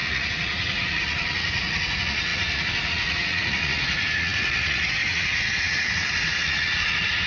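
Model train running on track: the Texas & Pacific GP9 model diesel locomotive's motor and the wheels of it and its passenger cars rolling over the rails, a steady whirring hiss that grows louder about halfway through as the train comes close.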